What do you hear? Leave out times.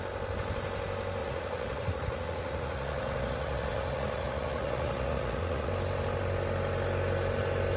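John Deere 6200 tractor's four-cylinder turbo diesel engine running as the tractor drives, a steady hum that grows gradually louder as it comes closer.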